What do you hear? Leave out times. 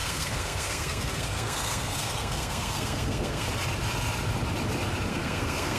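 Train rolling past on the rails with a low rumble, getting steadily louder as it comes closer.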